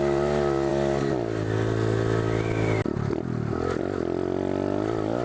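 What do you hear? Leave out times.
Pit bike's small single-cylinder engine being ridden hard. Its pitch climbs under throttle and drops off again, over and over.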